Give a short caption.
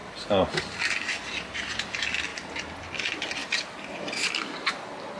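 Dry wooden kindling sticks clicking and knocking against each other and against a small stone rocket stove as they are laid into its fire opening, with light metal clinks from the stove's top grate.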